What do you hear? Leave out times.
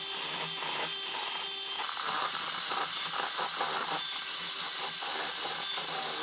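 Large cordless hammer drill boring a long masonry bit into a thick stone-and-lime wall, heard faintly as a steady hum with fine rattling.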